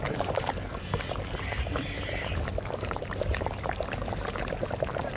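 A ladle stirring and lifting hot meat broth in an earthenware cooking pot: liquid sloshing and pouring off the ladle, with scattered small pops and clicks.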